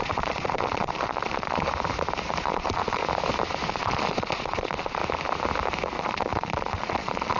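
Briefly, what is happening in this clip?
Heavy rain pouring onto a flooded road: a steady, dense hiss made of countless drops striking the standing water and pavement.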